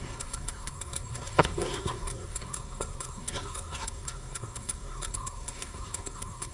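Outdoor ambience: faint bird chirps and scattered small clicks, with one sharp knock about one and a half seconds in.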